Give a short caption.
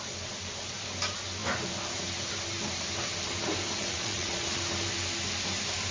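Chopped tomato frying and sizzling in a metal karai on a gas stove, with a metal spatula scraping and clicking against the pan as it is stirred.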